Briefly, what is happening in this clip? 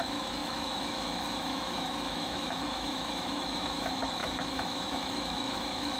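Häussler dough mixer running while mixing: a steady motor hum with a thin high whine and scattered light ticks.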